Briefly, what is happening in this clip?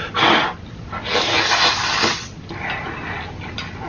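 A person slurping instant noodles and chewing close to the microphone. It comes as a run of short, noisy slurps.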